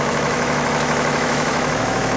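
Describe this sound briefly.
Ford 555 backhoe's engine running steadily under load while the bucket digs at a tree stump, its valve lash freshly set.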